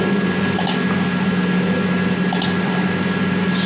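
Two faint computer mouse clicks about a second and a half apart, over a faint steady electrical hum.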